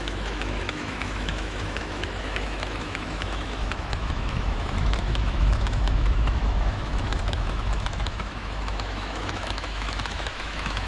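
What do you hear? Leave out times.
HO-scale model train, double-headed EF81 electric locomotives with Twilight Express cars, running on plastic-roadbed sectional track: a steady, crackly rattle of metal wheels on the rails.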